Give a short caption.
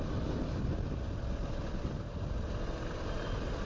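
Motorcycle riding at road speed: a steady engine rumble mixed with wind rushing over the helmet or camera.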